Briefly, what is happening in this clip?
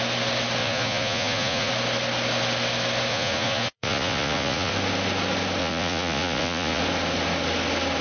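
John Deere C670 combine harvester running steadily, its engine and machinery giving a continuous drone with several steady tones.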